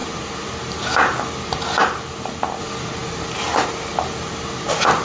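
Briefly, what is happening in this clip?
Kitchen knife chopping raw butternut squash on a wooden cutting board.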